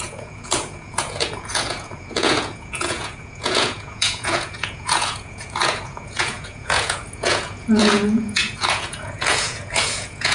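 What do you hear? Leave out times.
Close-up eating: wet chewing and biting with sharp crunches, typical of crispy pork cracklings being bitten and chewed.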